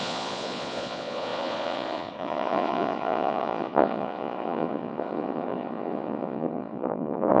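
Jet engine noise from a twin rear-engined business jet on approach, strong and hissy just after it passes low overhead. About two and a half seconds in it changes to a duller, steadier jet rumble, with a few brief bumps.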